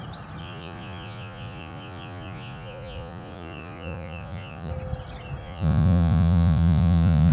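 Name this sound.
tractor engine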